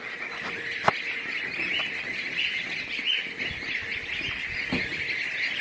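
A dense flock of ducklings peeping all together in a continuous high chorus, with one short knock about a second in.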